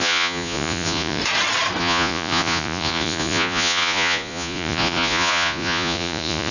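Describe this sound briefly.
Steam locomotive running, heard from inside its cab: constant clanking and rattling of the engine and wheels, with steam hiss.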